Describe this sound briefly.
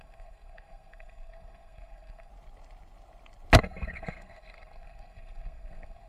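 Underwater ambience heard through a submerged camera: a steady muffled hiss with scattered small clicks and knocks.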